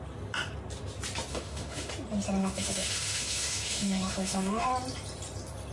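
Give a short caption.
Water splashing in a stainless steel bowl over a steel kitchen sink as rinse water is handled.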